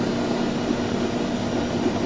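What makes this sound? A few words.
washing machine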